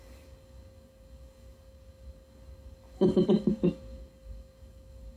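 A faint steady pure tone, like a sine wave hum. About three seconds in, a man gives a short chuckle of four quick pulses.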